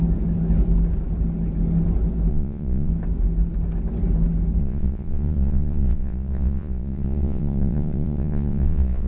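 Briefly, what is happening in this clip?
Inside the cabin of a Boeing 737-900ER on the ground: the CFM56-7B jet engines run at a steady low power, a constant hum over a deep rumble, with no spool-up to take-off thrust.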